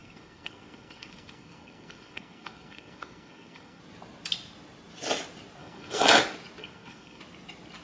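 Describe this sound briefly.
Close-up eating sounds: noodles being slurped and chewed in about six short, noisy bursts.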